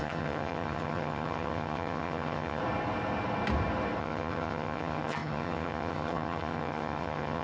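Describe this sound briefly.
Clausing Colchester geared-head engine lathe running steadily, spindle at 470 RPM, with a hum and a whine of several steady tones from the headstock gearing. About five sharp metallic clicks come from the carriage and cross-slide handwheels being worked by hand.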